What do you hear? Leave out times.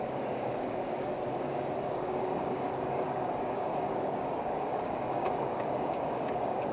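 Steady road and engine noise inside a car cruising at expressway speed, picked up by a dashcam's built-in microphone.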